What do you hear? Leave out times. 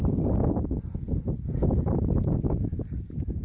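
Wind buffeting a phone microphone outdoors.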